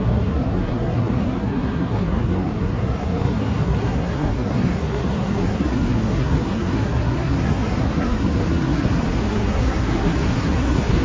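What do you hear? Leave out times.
Loud, steady rush of whitewater as a kayak runs a river ledge rapid.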